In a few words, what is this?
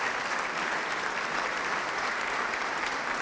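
audience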